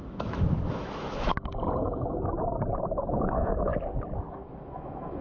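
A person lands in a waterfall pool with a loud splash about half a second in. The sound then turns muffled, with bubbling and gurgling, as water washes over the action camera at the surface.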